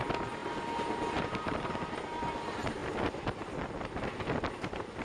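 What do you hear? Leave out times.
Express passenger coach running at high speed through a station, heard from the open doorway: wheels clatter over rail joints and points amid a steady rush of air.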